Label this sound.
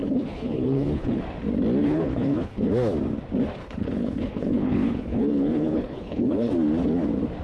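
motorcycle engine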